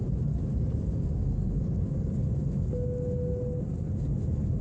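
Airliner cabin noise during the take-off climb of an Airbus A319: a loud, steady, deep rumble of the jet engines at take-off power, with rushing air. A brief steady tone sounds once, about three seconds in.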